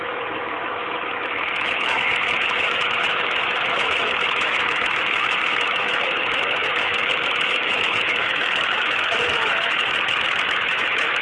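A school bus engine idling close by: a loud, steady noise that grows louder about one and a half seconds in.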